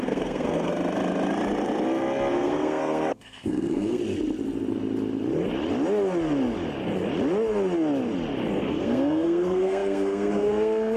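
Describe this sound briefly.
Artificial petrol-motorcycle engine sounds from the Revolt RV400 electric motorcycle's selectable sound feature. The 'Rage' preset revs up steadily.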